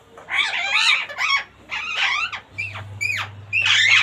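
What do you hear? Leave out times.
Rose-ringed parakeets calling.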